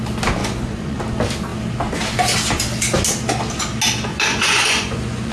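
Light clicks and clinks of a glass mason jar and its metal screw ring being handled and opened, with a few louder scrapes about three and a half to four and a half seconds in. A low steady hum runs underneath.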